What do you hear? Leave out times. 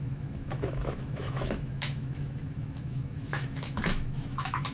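Trading cards handled and flipped through by hand, making light clicks and slides of card on card.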